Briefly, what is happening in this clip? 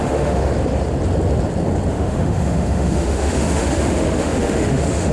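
Steady rush of sea and wind at the shore, with wind rumbling on the microphone.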